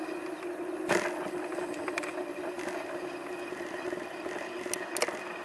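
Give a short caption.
Motor vehicle sound: a steady hum.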